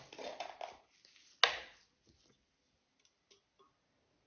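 A small plastic bottle being handled: its screw cap is twisted off with a run of rustles and clicks, a sharp tap about one and a half seconds in as the cap is set down on the table, then a few faint clicks as the bottle is tipped to pour.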